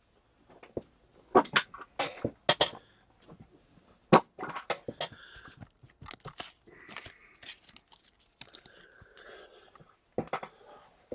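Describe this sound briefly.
Handling noise of trading cards and card packaging on a table: scattered sharp clicks and taps with light crinkling.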